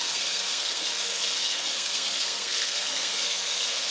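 Kitchen tap running steadily into the sink.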